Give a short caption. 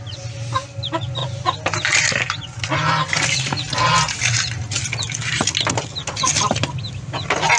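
Newly hatched chicken chicks and Muscovy ducklings peeping, many short high calls overlapping in quick runs, with a low steady hum underneath.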